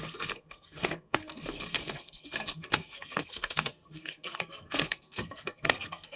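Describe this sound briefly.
A sheet of plain white paper being folded and handled: irregular crinkles, rustles and crisp creasing clicks as the flaps are tucked in.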